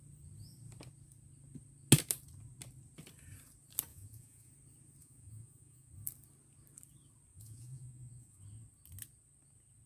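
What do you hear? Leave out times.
A knife cutting and shaving a thin wooden stick to make a fishing pole: runs of quick, sharp clicking cuts.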